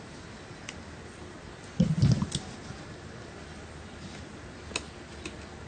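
Small metal parts of a lever-drag fishing reel clicking and knocking as the reel is handled and fitted back together: a quick cluster of clicks about two seconds in, then a few faint single clicks.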